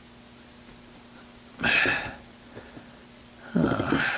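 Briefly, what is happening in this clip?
A few small clicks and taps of a radio's metal top cover being worked onto its chassis.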